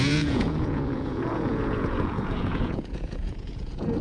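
Enduro dirt bike engine revving hard and unevenly under load on a steep uphill climb, with a rush of noise in the first half second; the engine sound drops away about three seconds in.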